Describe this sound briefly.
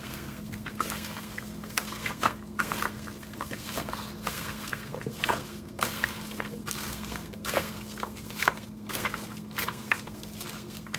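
Gloved hands mixing and rubbing seasoned raw goat meat with onions and herbs in a glass bowl: irregular soft squishing, clicks and rustles of the meat and plastic gloves, over a steady low hum.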